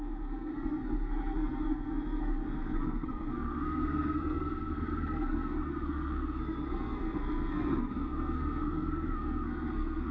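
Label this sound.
motorcycle engine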